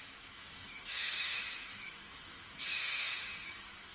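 Compressed air hissing from a spin welding machine's pneumatic valves and cylinders as its functions are switched. There are two sharp bursts a little under two seconds apart, each loud for about half a second and then fading.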